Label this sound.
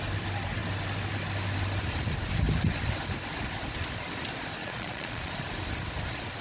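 rain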